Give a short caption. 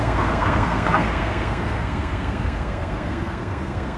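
Road traffic going by: cars passing one after another over a steady street background, each swelling and fading.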